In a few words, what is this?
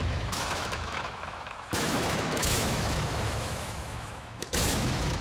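firework battery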